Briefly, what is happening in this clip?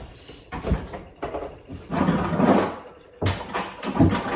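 Someone rummaging in a refrigerator's freezer compartment.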